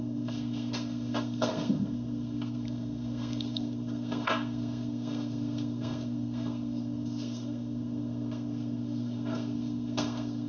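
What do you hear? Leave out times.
Steady low electrical hum, with a few light knocks and clicks from handling on the table.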